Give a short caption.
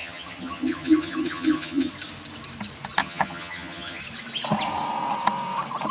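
Greater coucal calling.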